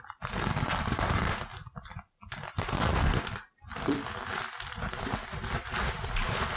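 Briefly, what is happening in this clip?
A snap-off utility knife slicing along the edge of a plastic courier mailer, and the thin plastic crinkling as it is cut, pulled open and crumpled. The noise comes in five or so stretches separated by brief pauses.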